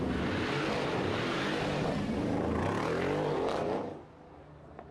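Mercedes-Benz CLS63 AMG's 5.5-litre twin-turbo V8 accelerating hard under full throttle, loud and rising in pitch. A little after four seconds in it drops away sharply to a much quieter engine sound.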